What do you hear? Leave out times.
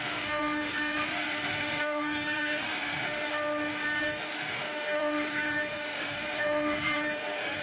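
CNC router spindle carving a wooden panel: a steady high-pitched whine with overtones over rough cutting noise as the bit works through the wood.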